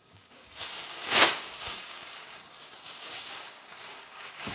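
Plastic trash bag rustling as it is shaken open and spread into a trash can, with one loud swish a little over a second in.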